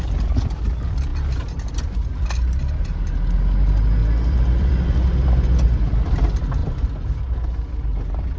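Truck engine and road rumble heard from inside the cab while driving, a steady low drone with scattered rattles and knocks from the cab.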